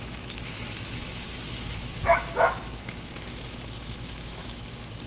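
Melted butter sizzling and crackling in a foil tray of fish on a hot grill, a faint steady crackle. Two short voice sounds come just over two seconds in.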